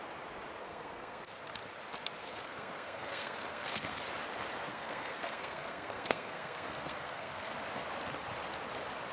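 Rustling and scattered light clicks of a small bilge pump and its hoses being handled and carried through dry brush, over a steady outdoor hiss. The pump itself is not running.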